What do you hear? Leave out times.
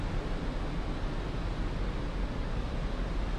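Wind and ship noise aboard a car ferry: a steady rush with a low rumble.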